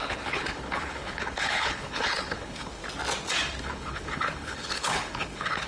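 A small cardboard product box being opened by hand: scattered light clicks and short scrapes of the card, with a few sharper ones about a second and a half, three and a half and five seconds in.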